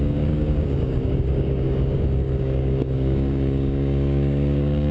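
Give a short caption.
Small motor vehicle's engine running under changing throttle: its pitch holds steady for long stretches.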